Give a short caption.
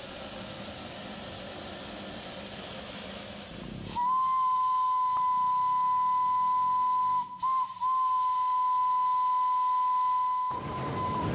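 Orenstein & Koppel narrow-gauge steam locomotive hissing steam from its cylinder drains.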